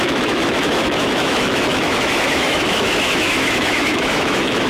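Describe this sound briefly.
Mascletà barrage of firecrackers, so dense that the bangs run together into one continuous, very loud din that overloads the phone's microphone.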